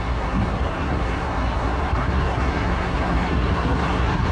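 Low, steady rumble of a distant approaching diesel-hauled freight train, growing slightly louder as the lead locomotives draw nearer.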